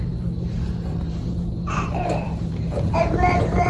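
A baby babbling: a short vocal sound about two seconds in and a longer, held one near the end, over a steady low hum.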